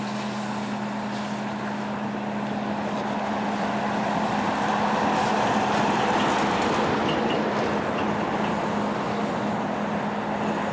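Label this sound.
fire engine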